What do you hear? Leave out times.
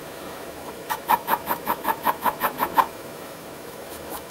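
Pencil scratching on drawing paper in quick back-and-forth strokes, going over the outlines again and again to darken them.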